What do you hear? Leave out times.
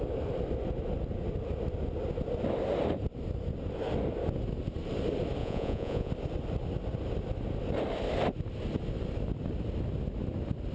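Wind rushing over the microphone and longboard wheels rolling fast on rough asphalt during a downhill run, a steady loud roar with a few short, brighter hissing stretches in the bends, where the rider puts a gloved hand down.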